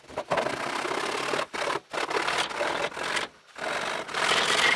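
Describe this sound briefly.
Wooden hammer handle clamped in a vise being shaped by abrading the wood, a rough rubbing in long passes with short breaks.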